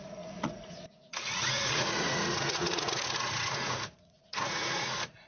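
Cordless drill running under load, boring a pilot hole through a wooden wall panel into the van's steel body: one long run of nearly three seconds, a short pause, then a brief second burst.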